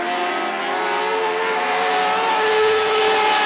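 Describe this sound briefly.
Lightning sprint cars' motorcycle engines running at racing speed, pitch rising and falling as they power around the dirt oval.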